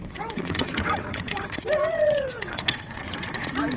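Hard plastic wheels of a Little Tikes Cozy Coupe ride-on car rolling over a concrete driveway, giving a dense, irregular clicking rattle. A high-pitched voice calls out once about two seconds in, falling in pitch.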